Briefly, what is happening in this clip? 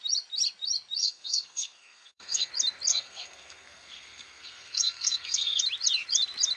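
Ashy prinia singing.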